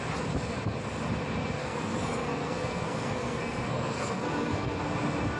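Steady running noise of a moving Indian Railways passenger train heard from aboard a coach, wheels rolling on the rails, with a couple of light knocks about half a second in and a low steady hum joining about four and a half seconds in.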